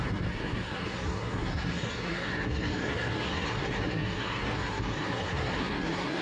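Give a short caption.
Hawker 800XP business jet taxiing, its two Honeywell TFE731 turbofan engines running steadily at low taxi power.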